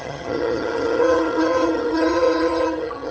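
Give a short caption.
Semi-truck air horns blowing, several tones at once like a train horn.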